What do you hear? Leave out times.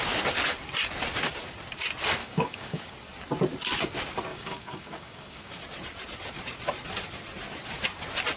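Cordless drill running in short bursts while driving screws into a wooden frame.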